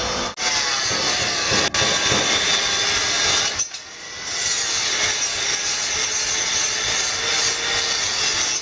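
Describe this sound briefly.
Handheld angle grinder running and grinding the steel of a curved parang machete blade, its whine wavering up and down in pitch as the disc bites and eases off.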